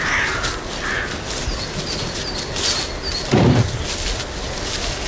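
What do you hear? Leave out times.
Birds calling now and then.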